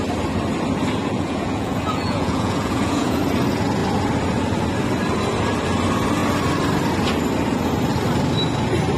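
A small engine running steadily over street noise, its pitch rising and falling once near the middle.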